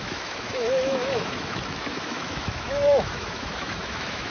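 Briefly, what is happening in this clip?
Running floodwater flowing and trickling.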